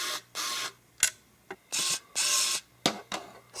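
Xiaomi electric precision screwdriver running in four short bursts, in two pairs, as it drives small screws. There is a single click between the pairs.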